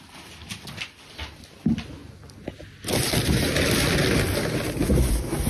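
French bulldog puppy snuffling and grunting as it squeezes under a sofa. A single sharp knock comes about one and a half seconds in, and louder snuffling and rustling runs from about two and a half seconds in.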